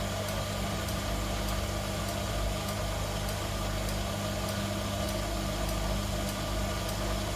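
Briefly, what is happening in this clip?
Gorenje WA65205 front-loading washing machine on its final spin at 800 rpm with a king-size duvet inside: a steady motor and drum hum. Later on the level starts to pulse slightly and unevenly.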